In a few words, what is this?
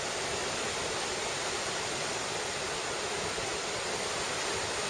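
tidal current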